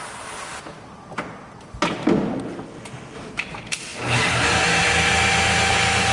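Handheld electric stone polisher with a round pad on a marble wall: a hiss that stops after about a second, a few sharp knocks as the tool is handled, then, about two-thirds of the way in, the motor runs steadily and loudly as the pad grinds on the stone.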